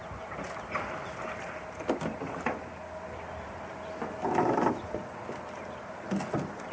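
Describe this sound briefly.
An aluminum canoe being worked through a logjam.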